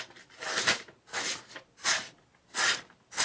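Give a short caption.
A sharp tomahawk blade slicing through a sheet of paper held in the hand, about six quick strokes, each a short crisp rasp of cut paper. The clean cuts show an edge sharpened to shaving sharpness.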